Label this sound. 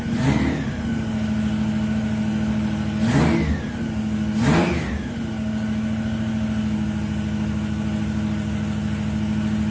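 car engine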